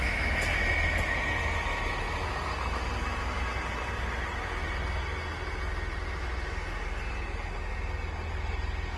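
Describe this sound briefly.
GWR diesel passenger trains passing on the line: a steady rumble of engines and wheels on the rails.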